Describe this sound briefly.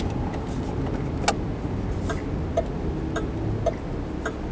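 1993 Chevy Corsica heard from inside the cabin while driving and speeding up: steady engine and road noise that grows louder.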